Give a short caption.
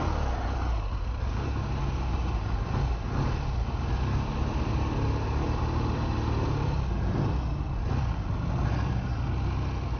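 1956 Triumph T110's 650 cc parallel-twin engine running steadily while the motorcycle is ridden on the road, with a constant rush of wind noise.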